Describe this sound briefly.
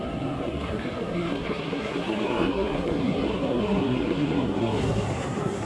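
Surf breaking and washing over a shallow coral reef flat, with wind buffeting the microphone.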